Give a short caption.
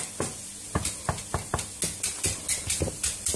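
Wooden spoon stirring short noodles in a non-stick frying pan.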